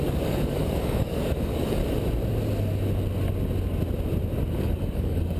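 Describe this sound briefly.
Car engine pulling at speed on a race track, with heavy wind and tyre noise. The engine note climbs slowly.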